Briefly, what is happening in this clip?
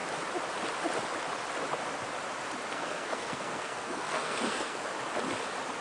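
Water sloshing and splashing steadily, with many small splashes and no break.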